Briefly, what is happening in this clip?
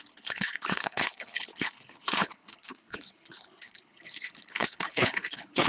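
Foil trading-card packs crinkling and tearing as they are ripped open and the cards pulled out. Irregular bursts of crackling and rustling follow one another with brief pauses.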